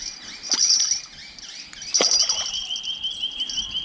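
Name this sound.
fish splash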